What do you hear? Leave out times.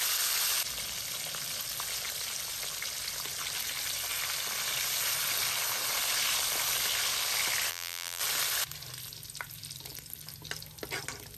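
Meat frying in hot oil in a wok: a steady sizzle, with a metal spatula scraping and turning the slices.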